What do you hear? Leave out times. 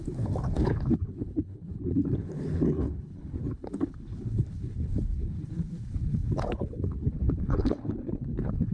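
Muffled underwater rumble and gurgling of water moving over a camera underwater, with scattered sharp clicks and knocks.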